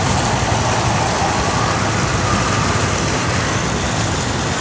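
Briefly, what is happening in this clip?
Steady rush of a garden fountain, its water jet splashing down into a rock-built basin, over a low, even rumble.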